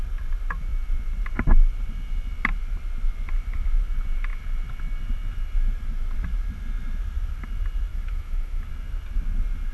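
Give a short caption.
Wind buffeting an outdoor camera microphone, a steady low rumble with a few knocks and louder gusts.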